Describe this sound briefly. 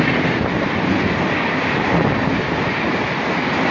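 A passing train's steady rail noise.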